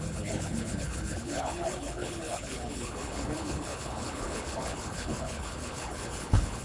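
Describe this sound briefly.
Steel wire scrubber rubbed quickly back and forth over the stainless steel tub of a washing machine, a continuous scratchy scouring of metal on metal.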